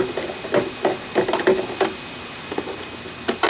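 Irregular small clicks and ticks of a Phillips screwdriver turning screws out of a projector's lamp-access cover. The clicks come in quick runs, stop for about a second, then a few more come near the end as fingers work the loosened cover.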